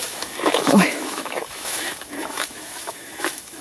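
Handling and rustling noises with scattered light clicks, and a short voice sound about a second in.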